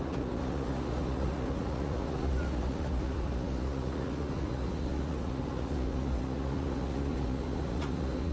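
Mark VII monorail running along its beam, heard from inside the cabin: a steady rumble with a constant hum.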